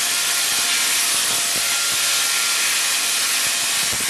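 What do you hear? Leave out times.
Large Tesla coil discharging into a wire Faraday cage, its arcs making a loud, steady noise.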